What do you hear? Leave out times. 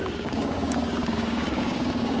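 Two vintage motorcycles racing on sand, their engines growing louder as they approach.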